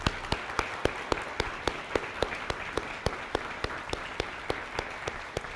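Audience applauding. One person's claps, close to the microphone, stand out sharp and regular, about three to four a second, over the steady clapping of the crowd.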